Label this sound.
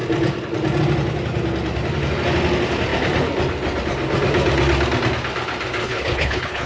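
motorcycle engine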